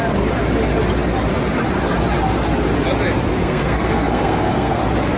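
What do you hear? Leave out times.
Steady exhibition-hall ambience: a constant wash of crowd babble and machinery hum, with no single sound standing out.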